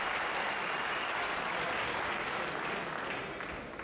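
Arena crowd applauding, dying down toward the end.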